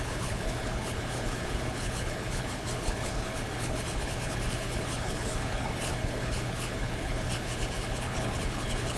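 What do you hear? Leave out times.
Fountain pen with a 1.1 mm nib writing on ruled notebook paper: faint scratching of the nib across the page as letters are written and a small ink swatch is filled in, over a steady low hum.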